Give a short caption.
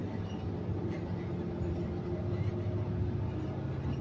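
New Flyer XN60 articulated bus under way, heard from inside: a steady low rumble from its Cummins Westport ISL G natural-gas engine and ZF 6AP1700B automatic transmission.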